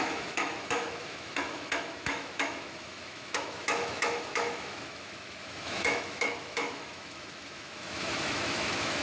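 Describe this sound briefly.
Warping machine running with a steady whirring noise.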